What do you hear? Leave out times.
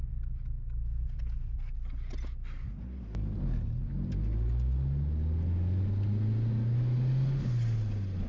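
Turbocharged Honda B18B1 four-cylinder in an Acura Integra, heard from inside the cabin, accelerating through the gears. The revs climb and drop at each upshift.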